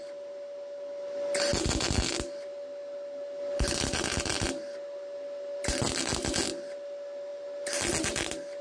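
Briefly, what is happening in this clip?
MIG welder laying a row of short tack-weld dabs on thin sheet steel.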